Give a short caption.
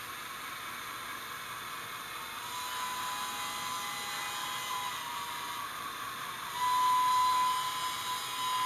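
Tsunami sound decoder in a Bachmann HO geared steam locomotive model, playing a steady steam hiss through its small speaker.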